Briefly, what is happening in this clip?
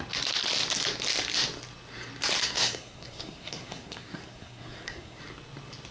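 Plastic snack wrapper crinkling as it is handled, in two bursts.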